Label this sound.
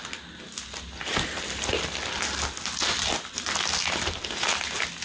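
plastic wrapping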